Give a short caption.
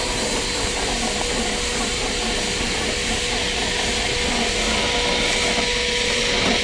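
Scale RC crawler's electric motor and gearbox whining steadily as it creeps over rocks, under a constant high hiss, with a few faint ticks of tyres on stones.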